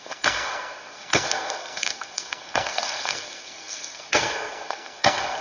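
Axe chopping into a standing dead tree: five heavy blows at uneven intervals of about a second, with a couple of lighter knocks between them.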